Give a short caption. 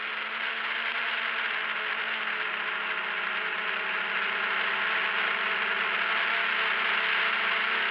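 A camera drone's electric motors and propellers whining steadily, picked up by the camera on board, with a strong airy hiss and a few tones that shift slightly in pitch.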